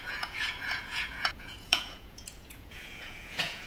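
Metal spoon stirring cornflour and water in a glass bowl, clinking lightly against the glass in a run of small clicks, with the sharpest clink about two seconds in. Fainter after that, with one more knock near the end.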